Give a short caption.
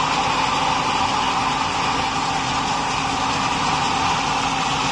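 Multi-blade rip saw running steadily with a constant whine.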